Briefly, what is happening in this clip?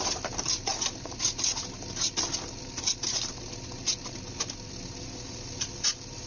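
Chicken gravy sizzling steadily in an aluminium pot on a gas stove.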